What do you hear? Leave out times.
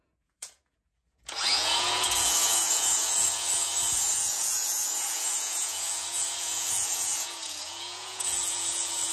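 DeWalt angle grinder running with its abrasive disc against a copper ingot: a steady motor whine under a harsh grinding hiss.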